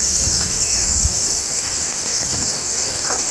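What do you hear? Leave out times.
A steady, high-pitched chorus of insects, with irregular short crunches and clicks of a cat chewing a raw chicken neck, bone and all, close by.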